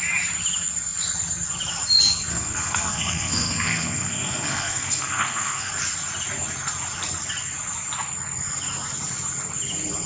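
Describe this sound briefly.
A steady, high-pitched insect drone.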